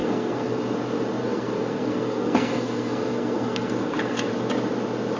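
Steady low machine hum in the workshop. About two and a half seconds in there is a short rustle, and soon after a few faint light clicks as a connecting-rod bearing cap is set onto its rod.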